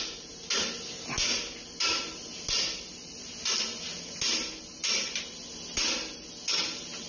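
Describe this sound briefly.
Steady background hiss.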